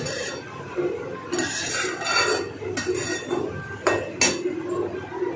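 Metal spatula stirring and tossing boiled noodles in a steel pan, scraping across the metal in several strokes, with two sharp metal clinks against the pan a little past the middle.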